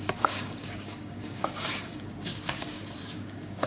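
Kitchen knife cutting raw chicken into small pieces on a cutting board: a few scattered light taps of the blade on the board and soft slicing swishes, over a steady low hum.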